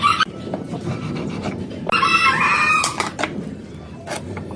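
A rooster crows once, about two seconds in, for about a second. Short taps and scrapes of steel marking tools and a pencil on a pine board come before and after it.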